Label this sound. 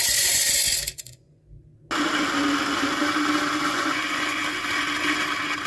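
coffee grinder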